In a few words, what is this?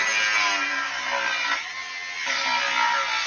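angle grinder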